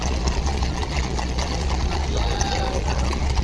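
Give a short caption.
Busy street ambience: indistinct chatter of passers-by, some in foreign languages, over a steady low rumble, with many small knocks throughout.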